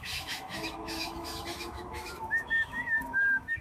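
A quick run of about seven short, clear whistled notes in the second half, each held briefly at nearly the same high pitch. Before them there is soft swishing and splashing as the bamboo pole works through the weedy water.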